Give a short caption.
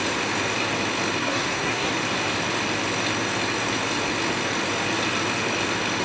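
Steady, even running noise of a pick-and-place assembly robot as its gantry carries the suction head across the table.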